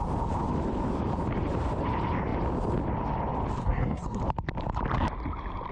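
Wind noise on the microphone of a camera held at the sea surface, with ocean water sloshing around it as a steady rush. About four and a half seconds in, the sound cuts out briefly a few times and then changes character.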